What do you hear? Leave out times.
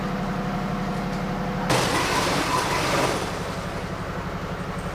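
Electric-motor sewing machines running with a steady machine hum, with several louder bursts of stitching noise.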